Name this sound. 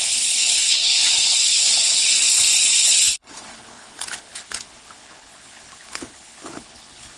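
machete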